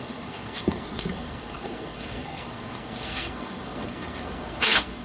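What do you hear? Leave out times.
Air blower used to clean out the laptop's internals: a few faint clicks.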